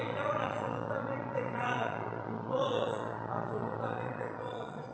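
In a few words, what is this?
wrestling ring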